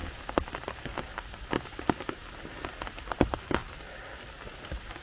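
Rain falling: a steady hiss with irregular sharp taps of single drops.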